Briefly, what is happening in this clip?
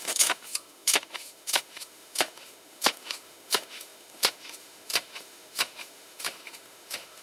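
Folding shovel blade chopping into snow while digging a trench.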